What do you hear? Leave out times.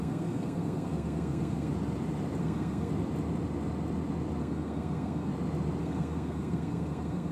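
Steady cabin noise of a jet airliner in flight, heard from a window seat: engine drone and rushing airflow.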